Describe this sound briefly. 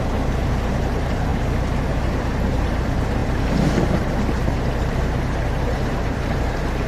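Engine and tyre noise inside an off-road vehicle's cabin while driving over a rough, rocky dirt track.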